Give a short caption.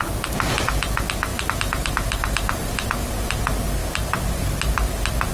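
Button of a handheld presentation remote clicked over and over, about thirty sharp clicks, each one advancing the slide.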